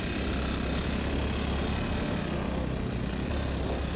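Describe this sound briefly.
Engine of an off-road side-by-side buggy running steadily while driving over a dirt trail, with rumbling road noise.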